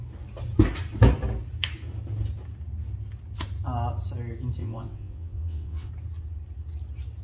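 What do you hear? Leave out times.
Sleeved playing cards being shuffled and handled.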